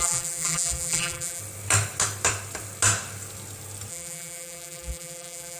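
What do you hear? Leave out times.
Metal spatula scraping and knocking against a nonstick pan as thick wheat halwa is stirred.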